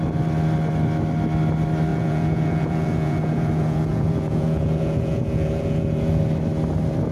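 Speedboat engine running steadily under way, a constant hum over the rush of the boat's passage. The sound cuts out for an instant near the end.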